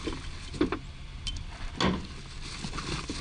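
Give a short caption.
Small pieces of scrap metal clinking and knocking as a gloved hand rummages through a bag of scrap. There are a few scattered knocks.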